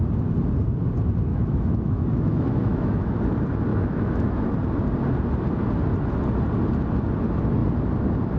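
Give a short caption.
Steady rumble and rush of an N700 series Shinkansen running, heard from inside the passenger cabin.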